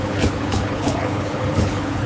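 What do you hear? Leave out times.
Chinese cleaver slicing char siu against a thick wooden chopping block.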